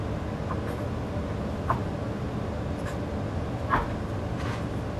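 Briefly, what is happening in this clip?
Kitchen knife cutting cooked chicken breast on a wooden cutting board.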